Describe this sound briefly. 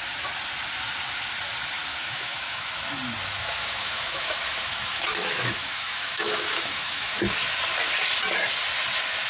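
Meat frying in a cast-iron pot, a steady sizzle.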